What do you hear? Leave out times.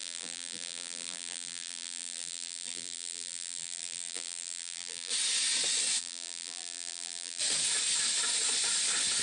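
Hand tools clicking and knocking against the metal parts of a sewing machine head being assembled, in irregular sharp taps.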